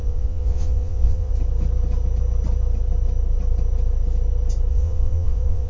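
Mitsubishi Lancer Evolution VII's turbocharged four-cylinder engine idling steadily, heard from inside the cabin as a deep, even rumble.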